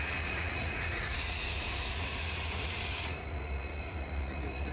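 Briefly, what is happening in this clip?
WDG-4 diesel locomotive passing close by.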